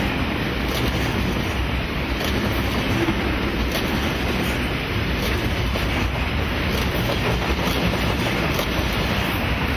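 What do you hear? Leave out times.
Classic EMD-engined diesel locomotives (VR S313, B74 and X31) run by under power.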